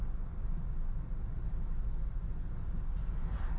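Steady low rumble of road and engine noise inside a Jeep's cabin while it cruises at about 33 mph. A short, faint hiss comes near the end.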